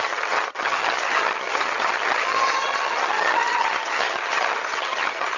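Large group applauding: sustained, dense clapping from many hands, with a brief break about half a second in.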